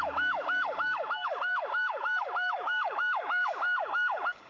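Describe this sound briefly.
Fire rescue truck's siren in a fast yelp.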